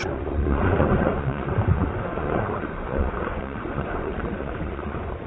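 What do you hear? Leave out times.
Wind rumbling on the microphone over splashing water as a hooked snook thrashes at the surface.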